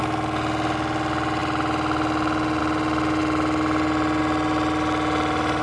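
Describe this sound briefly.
Small electric motor spinning the LED rotor of a persistence-of-vision display, a steady whirring hum with several held tones.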